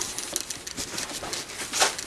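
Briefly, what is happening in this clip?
A cloth rag rubbing back and forth along a Schwinn Sidewinder's frame tubes, wiping off sprayed-on furniture polish in quick, uneven strokes, with a few light knocks.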